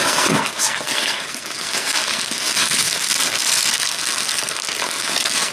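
White tissue paper being crumpled and rustled by hand, a continuous crinkling made of many small crackles.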